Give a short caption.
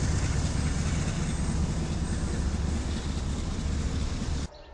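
A diesel locomotive passes close with a loud, deep engine rumble.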